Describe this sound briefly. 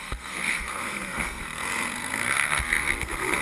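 Motocross bike engine revving hard and falling back again and again as the rider accelerates and shifts around the track, with wind buffeting the onboard camera's microphone as a low rumble.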